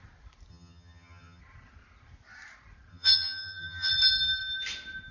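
A metal temple bell is struck three times, starting a little past three seconds in, about a second apart. Its ringing tone hangs on after the last strike.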